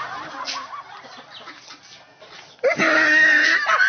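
A boy's loud, high-pitched cackling laughter, bursting out about three seconds in after a quieter stretch.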